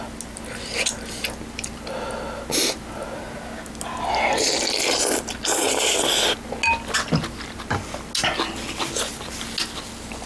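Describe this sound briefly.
Close-miked eating of yukgaejang, spicy beef soup with glass noodles: soft chewing broken by a few short, louder slurps of soup and noodles.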